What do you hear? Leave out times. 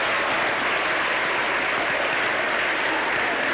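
An audience applauding in a steady round of clapping.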